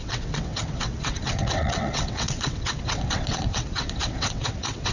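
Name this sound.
hand drill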